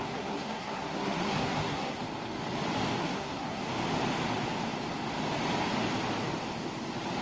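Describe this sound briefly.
Gravel sliding and pouring out of a raised dump truck bed onto a pile.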